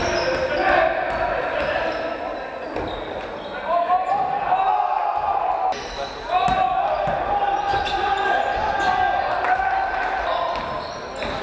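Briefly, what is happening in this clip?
Sounds of a basketball game in a large, echoing gym: players' voices calling and the ball bouncing on the wooden floor.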